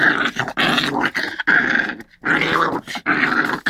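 Dog growling continuously, a chain of about six long growls each under a second, broken only by quick breaths.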